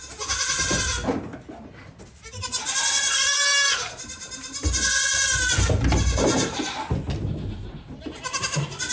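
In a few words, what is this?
goat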